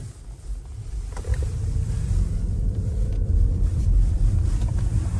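Low, steady road and tyre rumble inside a Ford Mustang Mach-E's cabin. It rises from quiet about a second in as the car gets moving.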